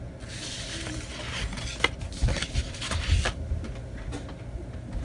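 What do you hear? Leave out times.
A sheet of scrapbook paper rustling and sliding over a cutting mat as it is handled and laid down, with a few sharp taps and knocks on the work surface.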